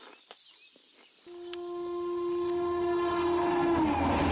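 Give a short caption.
Suburban train.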